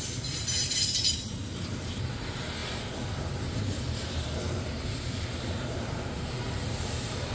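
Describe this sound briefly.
Freight train cars rolling past with a steady low rumble.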